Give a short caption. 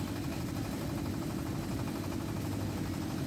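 Engine-driven pump running steadily, a constant low drone, pumping floodwater out through hoses.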